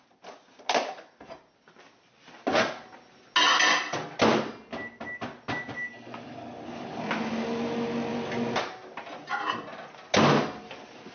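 Light clatter of a glass plate being handled, then loud clunks of a microwave oven door, a few short keypad beeps, and the microwave running with a steady hum for a couple of seconds. A loud clunk follows near the end as the door is opened.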